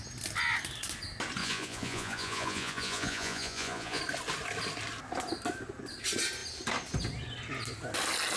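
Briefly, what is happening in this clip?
Washing potatoes in water in a large aluminium pot: water splashes and the potatoes knock against the metal as hands rub them.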